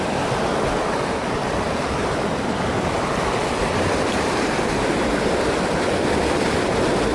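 Steady rush of flowing river current, an even, unbroken water noise.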